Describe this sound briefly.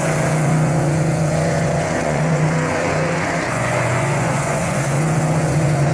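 Racing car engine running hard round the circuit on an early Ford Mustang saloon racer, with a steady note that steps up and down in pitch a few times, over a constant rushing noise.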